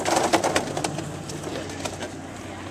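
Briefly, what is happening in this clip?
Outboard boat motor running steadily in the background.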